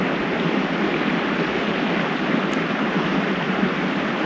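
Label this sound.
ambient noise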